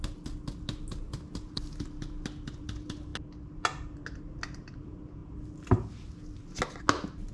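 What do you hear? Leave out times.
Fork clinking and scraping against a stainless steel bowl while boiled eggs are mashed and stirred.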